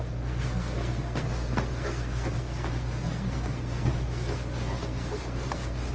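A grooming brush stroking through a long-haired dog's coat: quick, repeated scratchy swishes that come faster in the second half, over a steady low hum.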